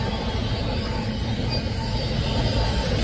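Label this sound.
freight train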